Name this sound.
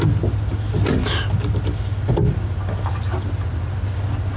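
hand tools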